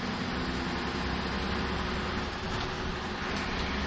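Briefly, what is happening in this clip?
Karosa B931 city bus with a Renault MIHR six-cylinder diesel engine, heard from inside the passenger cabin as it drives along the road, with a deep rumble and road noise.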